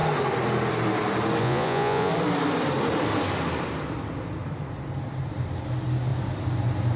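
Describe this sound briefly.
Pro street two-wheel-drive pulling trucks' engines running hard under load while dragging a pulling sled.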